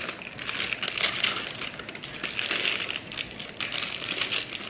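Thin plastic bag crinkling and rustling irregularly as handfuls of sticky bread dough are pushed into it by hand.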